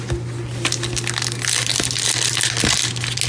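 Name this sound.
plastic wrapper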